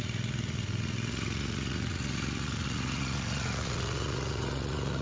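A small engine running at a steady speed, with a low, rapidly pulsing note.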